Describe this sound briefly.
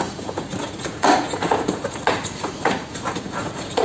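Plastic door trim panel of a Peugeot 407 being handled and lifted off the door, giving scattered light clicks and plastic clatter.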